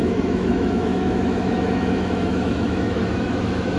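Crane truck's diesel engine running steadily under load, powering the crane as it hoists a suspended load, with a steady hum.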